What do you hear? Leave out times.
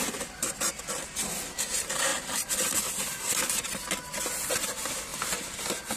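Cardboard sunglasses box being opened by hand and a soft case slid out of it: cardboard scraping and rustling with scattered taps and clicks.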